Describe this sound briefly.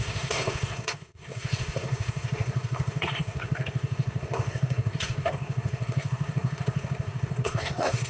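A steel spatula stirring fried greens and scraping and tapping against a metal wok as they are scooped out onto a plate, with a light sizzle from the pan. A steady low hum runs underneath.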